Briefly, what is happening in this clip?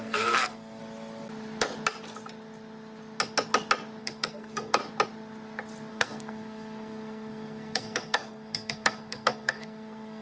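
Quick runs of light, sharp taps, a few at a time, repeated throughout over a steady motor hum.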